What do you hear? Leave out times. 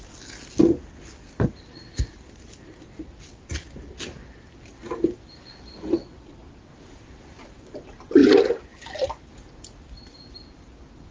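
Water poured from a plastic jug in a few short splashing pours, amid scattered clicks and knocks of plastic bottles being handled.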